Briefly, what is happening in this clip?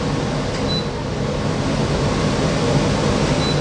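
Laguna Aflux 12 air filtration unit's fan running up to a higher speed: a steady rush of air with a low hum, getting steadily louder as it speeds up.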